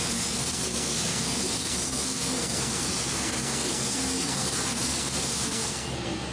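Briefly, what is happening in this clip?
Steady hissing kitchen noise inside a soba shop, with a faint low hum under it.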